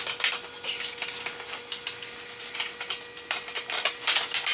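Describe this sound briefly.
Steel parts and hardware clinking and clicking in quick, irregular clusters as a wheel is fitted to a homemade kart's steel frame and axle, over a faint steady hum.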